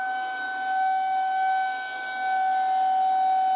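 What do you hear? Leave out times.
Federal Signal 2001-130 electromechanical outdoor warning siren sounding its steady alert tone for a snow emergency.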